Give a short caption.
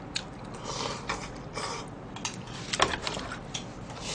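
Eating at a table: short clicks of a metal spoon, chopsticks and a wooden spoon against ceramic bowls, mixed with soft chewing and mouth sounds.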